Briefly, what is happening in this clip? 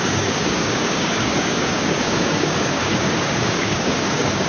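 Mountain stream rushing down a small rocky cascade: a steady, even rush of white water.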